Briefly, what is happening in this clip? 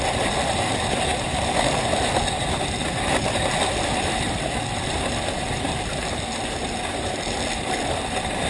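Steady hiss and rumble of a seated snow rider's runners sliding over groomed snow while towed up a T-bar lift.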